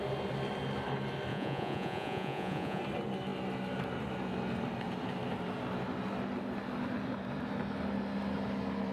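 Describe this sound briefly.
Racing jet ski engine running hard at a steady, high pitch, one continuous drone with little change in revs.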